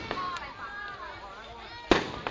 白西里, Tongxiao Township - walking in the Street
Traditional temple fair, Fireworks and firecrackers sound
Miaoli County, Tongxiao Township, 9 March 2017